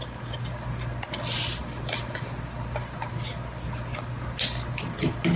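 Scissors snipping thin cardboard in short, irregularly spaced cuts, the last few the loudest.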